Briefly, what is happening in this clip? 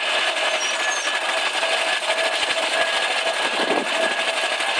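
Pre-1905 veteran car engine running as the car creeps along at walking pace, a loud, steady, rapid mechanical chatter.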